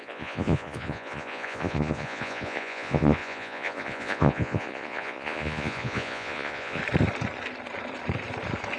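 Mountain bike riding over a gravel track: a steady rush of tyre noise and rattling from the bike, with irregular low thumps as it jolts over bumps.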